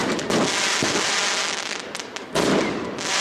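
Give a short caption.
Aerial fireworks display.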